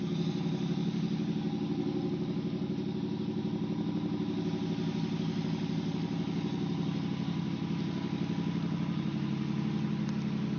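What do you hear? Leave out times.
Cruise boat's engines running steadily with a low hum while its propellers churn the water, moving the boat off the dock.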